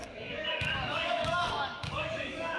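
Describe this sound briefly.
A basketball bouncing on a gym floor in a series of thuds as a player readies a free throw, under the chatter of voices in the hall.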